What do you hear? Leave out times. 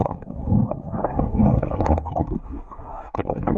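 Shallow seawater sloshing and gurgling right over a submerged microphone, with sharp knocks and clatters of beach stones as a hand turns them over and pulls out a lobster.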